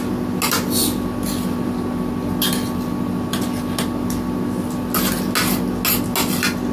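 Spoons and forks clinking and scraping against bowls and plates during a meal: scattered sharp clicks that come thicker in the second half, over a steady low hum.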